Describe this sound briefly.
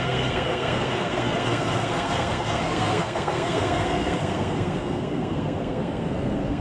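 Greater Anglia Class 720 Aventra electric multiple unit running past close by: a steady rumble of wheels on rail with the whine of its traction motors over it.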